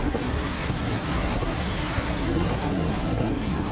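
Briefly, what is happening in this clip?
Steady road and wind noise from a moving electric bike in city car traffic.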